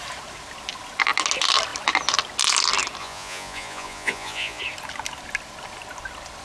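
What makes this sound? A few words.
mussel flesh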